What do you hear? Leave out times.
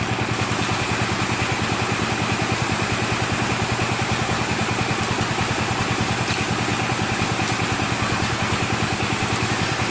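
A steady faint hum with a thin high whine above it that stays constant throughout.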